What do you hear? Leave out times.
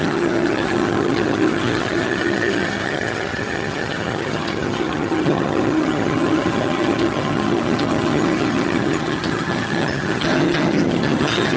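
Engine of a three-wheeled 2-ton mini dumper running as it is driven.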